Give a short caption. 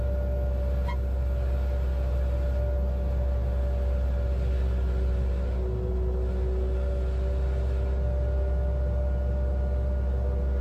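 Towbarless aircraft tow tractor running steadily while moving an airliner, heard from inside its cab: a loud, deep engine rumble with a steady whine above it.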